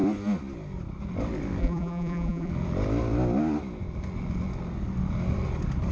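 Enduro motorcycle engine heard from on the bike, revving hard. Its pitch climbs and drops as the throttle is opened and closed, most sharply near the start and again around two and a half seconds in, with steady running between.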